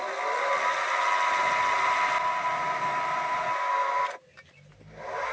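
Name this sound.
milling machine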